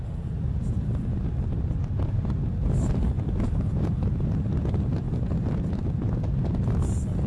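Wind rushing and buffeting over the microphone of a trike motorcycle riding at cruising speed, with engine and road noise underneath.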